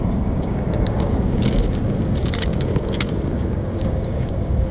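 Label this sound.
wind noise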